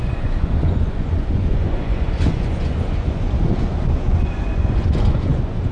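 Ride noise from a bicycle-mounted camera rolling along a city street. There is a steady low rumble of wind on the microphone and the bike jolting over the road surface, with a couple of sharper knocks about two and a half and five seconds in.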